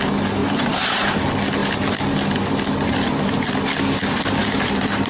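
A rabbit chewing lettuce leaves: a quick, irregular run of small crisp crunches, with a louder rustle of leaves about half a second in. A faint steady hum lies underneath.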